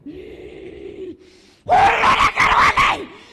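A woman held during deliverance prayer groaning, then, a little past halfway, letting out a long, very loud, hoarse scream into a microphone held close to her mouth.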